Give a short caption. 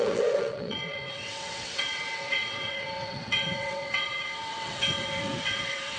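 Narrow-gauge steam locomotive No. 40 gives a short whistle toot.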